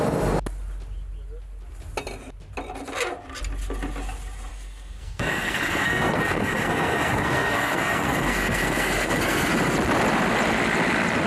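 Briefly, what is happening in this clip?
Helicopter in flight: steady rotor and engine noise that changes abruptly several times.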